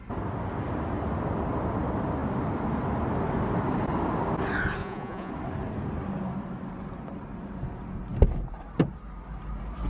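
Traffic going past, heard from inside a parked car, easing off about halfway through. Near the end come two sharp knocks as the car door is opened.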